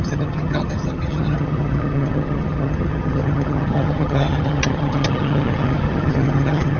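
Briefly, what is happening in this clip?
Car driving on a highway, heard from inside the cabin: a steady low rumble of engine and road noise.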